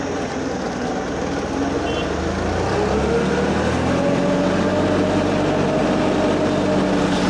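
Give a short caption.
Diesel engine of a 26 hp Preet mini tractor running as it pulls away.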